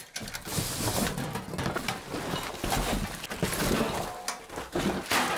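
Cardboard packing box scraping, rustling and crackling as it is pulled away from a Tektronix oscilloscope, with scattered knocks and clatter of the scope's metal case.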